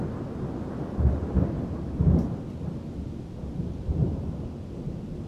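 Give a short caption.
Thunder following a lightning strike.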